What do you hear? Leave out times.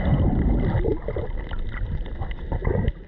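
Muffled underwater gurgling and bubbling picked up by a camera below the surface, with the rush of scuba divers' exhaled bubbles swelling and fading at irregular moments.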